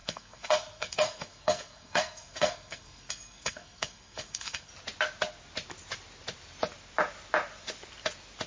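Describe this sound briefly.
Wooden pestle pounding shallots, garlic and red chilies in a wooden mortar.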